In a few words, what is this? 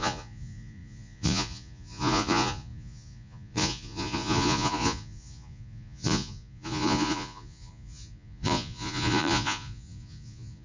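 shovel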